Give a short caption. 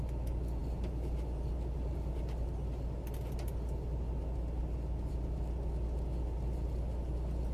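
Steady low drone of an 18-wheeler's engine and tyres heard from inside the cab while driving at speed.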